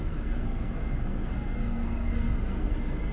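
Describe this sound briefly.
Steady low rumble of a New York City subway station.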